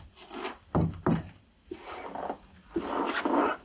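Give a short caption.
Wooden objects being handled: a few heavy knocks on wood, two of them close together, among rustling and clatter.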